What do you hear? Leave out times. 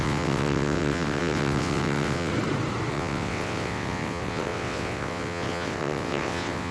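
Wading through street floodwater: water sloshing and splashing continuously.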